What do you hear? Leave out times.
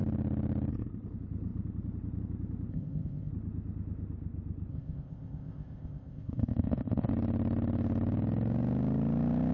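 Triumph Scrambler 1200 XC's parallel-twin engine, recorded raw from the bike.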